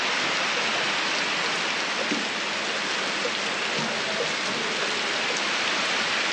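Heavy rain pouring onto paved ground: a steady, dense hiss of rainfall with scattered splashes.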